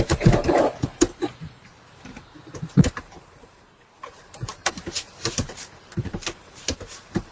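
Scattered clicks of computer keyboard keys and a mouse, coming in small clusters, with one louder knock about two and a half seconds in.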